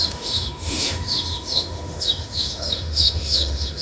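A bird chirping: faint, short repeated chirps, about two or three a second.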